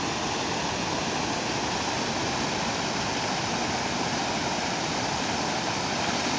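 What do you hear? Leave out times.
Water falling over an icicle-covered stone weir into a stream.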